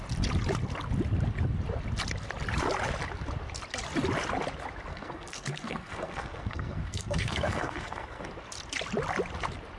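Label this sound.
kayak paddle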